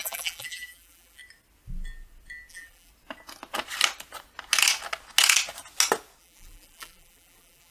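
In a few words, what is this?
liquid pouring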